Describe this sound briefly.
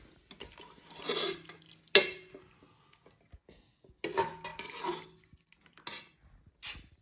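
Metal ladle clinking and scraping against a pressure cooker and a steel bowl as boiled mutton pieces are lifted out of the stock and set in the bowl. The clinks come in scattered bursts.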